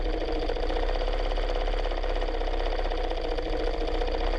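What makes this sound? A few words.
motorcycle engine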